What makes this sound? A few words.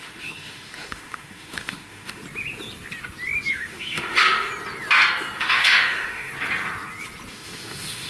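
metal gate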